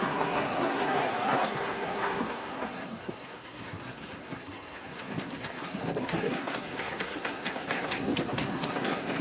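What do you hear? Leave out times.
Narrow-gauge steam locomotives working passenger trains: steam hissing and the carriages clattering along the track.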